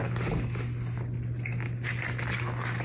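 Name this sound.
book page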